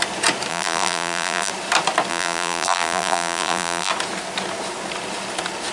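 Hand screwdriver driving ordinary screws into the case of a Fisher-Price PXL 2000 TV, in place of removed security screws: faint, irregular clicks and ticks as the tip works in the screw heads, dying away about four and a half seconds in.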